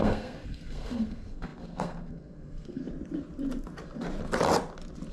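Snack packaging being handled: a few sharp clicks and a short crinkly rustle about four and a half seconds in.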